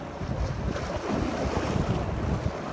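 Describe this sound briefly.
Sea waves surging and washing among concrete breakwater blocks, with wind buffeting the microphone.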